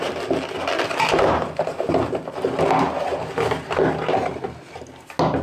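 Cardboard box handling: irregular rustling and scraping of the packaging as a hair straightener and its pouch are lifted out, with several light knocks on the wooden table, the loudest about 1 seconds in.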